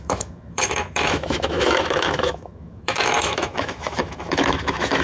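Blink camera parts and lithium batteries being pulled out of a moulded black plastic packing tray: several bursts of clicking, rattling and clinking of hard plastic and battery casings.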